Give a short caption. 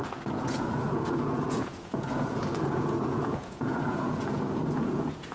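Small wheels of a rolling bag rumbling along a hard floor with a steady hum.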